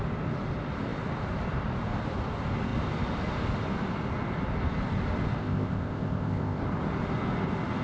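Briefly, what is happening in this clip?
Case IH Axial-Flow combine running under load while harvesting corn: a steady engine and machinery drone with a few steady high whines.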